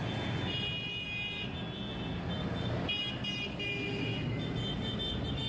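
Diesel tractor engines running as tractors drive past close by: a Massey Ferguson going by first, then a John Deere coming up. Steady high tones sit above the engine drone for most of the time.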